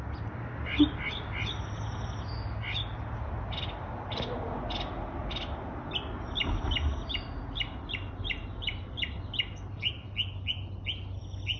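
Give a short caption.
Northern mockingbird singing: a long run of quick, high chirping notes, each phrase repeated several times before it switches to a new one.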